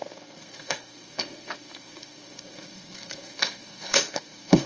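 Sparse clicks and taps from a taped cardboard trading-card starter deck box being handled and worked open, ending in a brief, louder cluster of rustling and clicking near the end.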